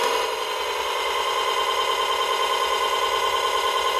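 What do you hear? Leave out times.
Electric motor and gears of a radio-controlled model running with a steady whine.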